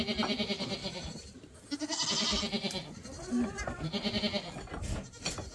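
Goats bleating three times in a row, each bleat wavering, the middle one the loudest.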